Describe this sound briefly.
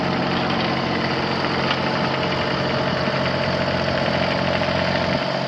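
Kubota D1703 three-cylinder diesel engine of a mini excavator running at a steady speed.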